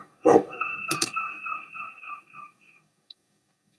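A knock, then a ringing tone that wavers and fades out over about two seconds, with a sharp click about a second in.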